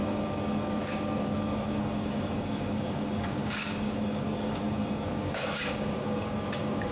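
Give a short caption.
Metal ladle knocking and scraping against a stainless steel pan and aluminium foil ramekins as batter is ladled out: a few light knocks spread apart.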